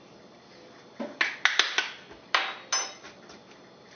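Metal measuring spoons clinking and the cap of a plastic oil bottle being twisted open: about six sharp clicks and clinks in a couple of seconds from about a second in, one ringing briefly.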